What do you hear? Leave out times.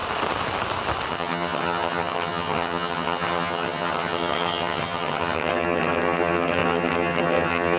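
Heavy rain falling with floodwater running across a road.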